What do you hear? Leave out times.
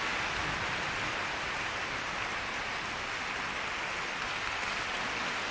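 A concert audience applauding steadily.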